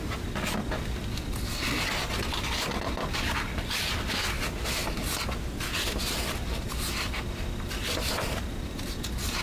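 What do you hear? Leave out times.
Magazine pages being turned and handled: irregular paper rustles and swishes, with a few sharp clicks.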